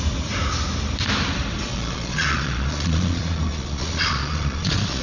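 Hex dumbbells set down on a rubber gym floor during renegade rows: three dull knocks, one about every two seconds, with a short exhale between each.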